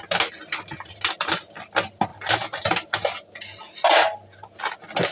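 Plastic snack packet crinkling and rustling as it is handled and opened, in irregular sharp crackles.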